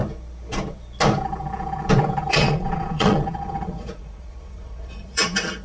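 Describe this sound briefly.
Kitchen clatter during cooking: irregular knocks and clinks of utensils and cookware.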